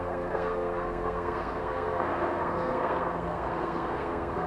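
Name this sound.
fire engine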